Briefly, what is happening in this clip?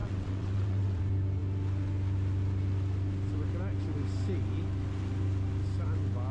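Outboard engine of a small motorboat running at a steady cruising speed: a constant low drone, with water rushing past the hull.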